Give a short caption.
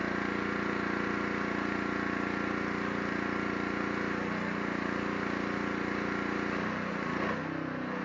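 Gas-engine pressure washer running steadily, with the hiss of the water spray on the deck boards.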